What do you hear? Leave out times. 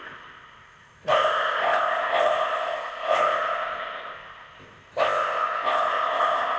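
A dog barking in repeated volleys of quick barks, four volleys in all, each trailing off in a long echo.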